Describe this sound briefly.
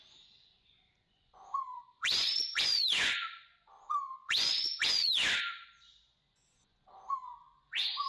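Rose-collared piha singing.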